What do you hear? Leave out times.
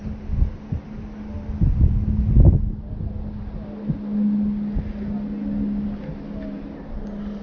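Spinning fishing reel worked by hand, its mechanism clicking and whirring in several short spells over a steady low hum. Loud low buffeting on the microphone comes and goes.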